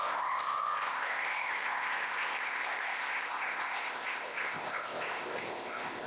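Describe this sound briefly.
Audience applauding in a hall, a steady patter of clapping with children's voices and chatter over it.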